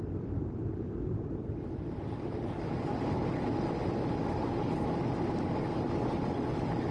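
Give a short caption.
Steady cabin noise of an Airbus A220-300 in flight: the low rush of airflow and its geared turbofan engines.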